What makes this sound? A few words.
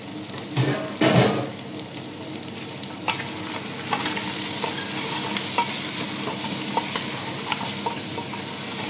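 frying meat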